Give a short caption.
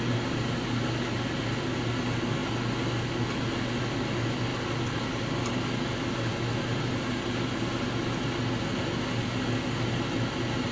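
Steady mechanical hum with a constant low tone, unchanging throughout, such as a fan or small appliance motor makes; a couple of faint light clicks now and then.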